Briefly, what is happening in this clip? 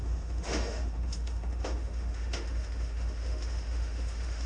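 IHC 633 tractor's three-cylinder, three-litre diesel engine driving.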